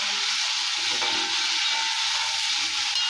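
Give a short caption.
Potato slices sizzling steadily in hot oil in a kadai while a spatula stirs them, with a scrape of the spatula against the pan now and then.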